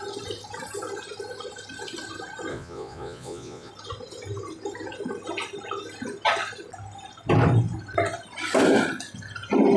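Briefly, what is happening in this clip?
Dark soy-sauce gravy with beef bubbling and simmering in a non-stick pan.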